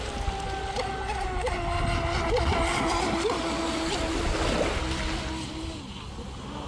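Electric RC speedboat running on the water: a motor whine that dips slightly in pitch and dies away about five and a half seconds in, with a hiss of spray and a few sharp slaps of the hull on the water. The whine rises again near the end.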